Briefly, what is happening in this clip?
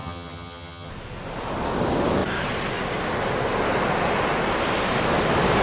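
Small Mediterranean surf breaking and washing up a sandy beach.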